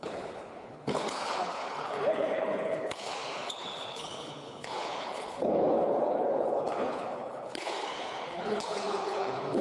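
Basque pelota rally: the hard ball smacking against the court walls and floor about six times, sharp hits that echo through the large hall. The loudest hits come just past the middle and near the end.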